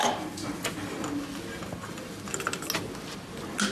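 A few light clicks and knocks as gloved hands handle the engine's plastic ignition coil cover and the compression tester fittings. A louder clack comes just after the start, a few faint ticks follow, and a sharp click comes near the end.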